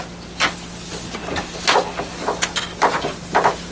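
Papers being handled on a table: a series of short, separate rustles and light knocks, about a dozen in the space of four seconds.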